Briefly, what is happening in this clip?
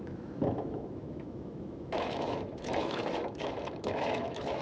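Steamer clams being stirred in a wok of simmering cream sauce: a steady sizzle.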